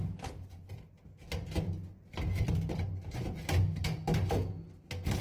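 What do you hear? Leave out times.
Irregular metallic clicks and knocks: a stainless-steel baffle filter is handled and pushed against the kitchen chimney hood while someone tries to fit it, and it does not go into place.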